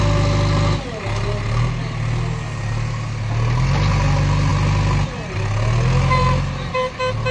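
JCB 3DX backhoe loader's diesel engine running as the front bucket pushes into a heap of soil, its pitch rising twice as it revs under load. Near the end a rapid beeping starts, about three beeps a second.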